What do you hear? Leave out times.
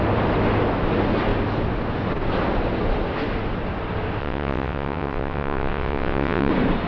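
Jet noise from an Airbus A350-900's Rolls-Royce Trent XWB engines as it lands.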